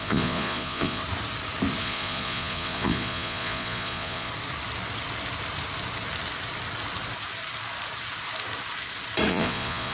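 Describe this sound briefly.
Onion, peppers and tomato sizzling as they fry in oil in a nonstick frying pan, with a wooden spatula stirring and tapping against the pan.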